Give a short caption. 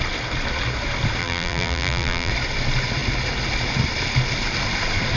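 Boat motor running steadily, heard faint and muffled as a low hum, with water noise over it.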